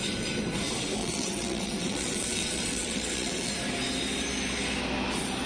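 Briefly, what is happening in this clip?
A passenger train passing over a level crossing, its wheels and coaches rumbling and clattering, with some wheel squeal.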